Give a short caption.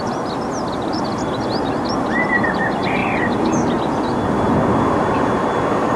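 A pair of English Electric Class 50 diesel locomotives, each with a 16-cylinder engine, approaching at the head of a passenger train, their sound growing steadily louder.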